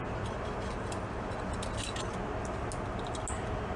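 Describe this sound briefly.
Small metal clicks and ticks as a light socket and its spring contact are handled and fitted together by hand.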